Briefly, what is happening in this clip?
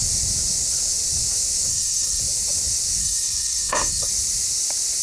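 Small crisp clicks and snaps of a knife cutting into a red pepper held in the hand.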